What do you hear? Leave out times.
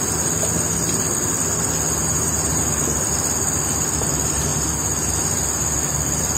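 Steady, high-pitched drone of an insect chorus that runs on without a break.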